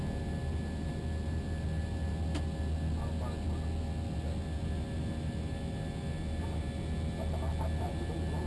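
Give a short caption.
Airbus A320-family airliner heard from inside the cockpit on takeoff and initial climb: the jet engines run steadily at takeoff thrust under a loud, continuous low rumble and rush of air.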